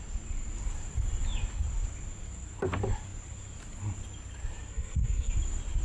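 A steady, high-pitched insect drone, with a few faint chirps. Soft low knocks and a sharp click about two and a half seconds in come from gear being handled in a small boat.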